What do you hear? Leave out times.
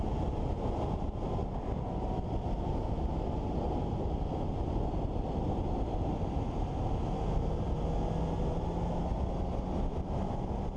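Heavy wind rush on the microphone of a riding motorcycle, with the Suzuki GSX-S750's inline-four engine underneath, its note slowly rising and falling with the throttle through the curves.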